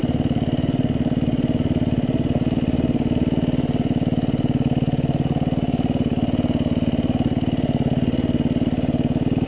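Dirt bike engine running at steady low revs while being ridden, heard close up from the rider's helmet, with an even stream of firing pulses and no big revs.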